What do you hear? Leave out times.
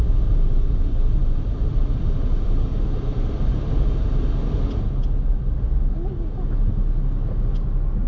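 A car's steady low engine and road rumble heard from inside the cabin as it pulls up at a toll gate.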